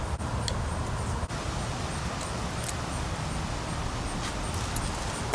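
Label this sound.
handling clicks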